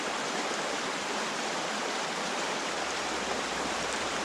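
Shallow rocky brook running over stones and through riffles: a steady rush of water.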